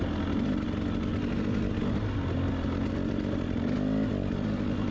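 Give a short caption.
Two-stroke 300 cc enduro dirt bike engine running steadily under light throttle.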